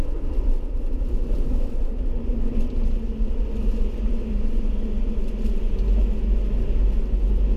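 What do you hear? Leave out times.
Mitsubishi Triton HDX pickup driving, heard from inside the cabin: a steady low rumble of engine and road noise with a faint engine hum.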